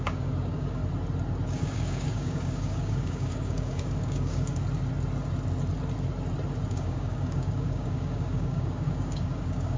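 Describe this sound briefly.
Hamburger patties frying in oil in a nonstick pan, a faint crackle with a few sharp pops of spitting oil, over a steady low fan hum from the kitchen.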